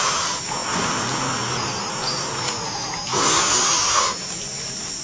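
A frightened person breathing hard close to the microphone, with two loud breaths: one at the start and one about three seconds in. A faint steady high whine of the camcorder sits under it.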